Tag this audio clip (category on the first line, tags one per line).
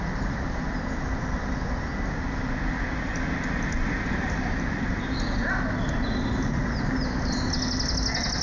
Soundscapes > Nature
weather-data
phenological-recording
nature
field-recording
data-to-sound
alice-holt-forest
sound-installation
modified-soundscape
Dendrophone